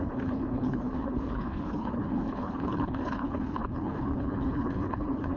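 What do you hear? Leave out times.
Steady wind and road rush from an electric scooter riding along at speed.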